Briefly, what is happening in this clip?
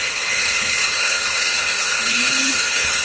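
iTeraCare terahertz blower running, its small fan motor giving a steady, unchanging whir.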